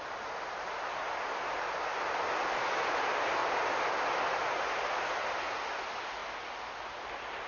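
A passing vehicle's tyre and road noise, a hiss that swells to a peak midway and fades away again.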